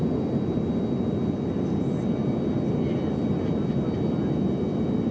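Steady cabin noise of a passenger jet in flight: the even rush of engines and airflow heard from a window seat, with a faint steady high whine above it.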